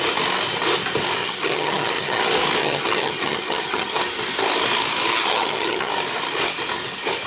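Electric hand mixer running steadily, its beaters churning through pumpkin bread batter in a stainless steel bowl as an egg is beaten in.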